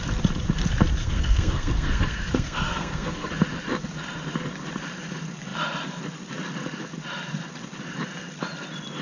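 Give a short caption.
Mountain bike riding over a rough dirt trail: tyre noise on the dirt with the bike's chain and frame clattering over bumps.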